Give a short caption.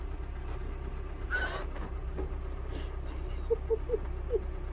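Heavy construction machinery's diesel engine running steadily.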